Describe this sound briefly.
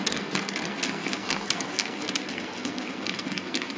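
OO gauge model train running on layout track.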